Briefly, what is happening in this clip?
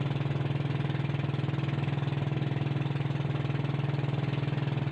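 Engine of a motorized outrigger boat running steadily under way, a loud, even hum with no change in speed.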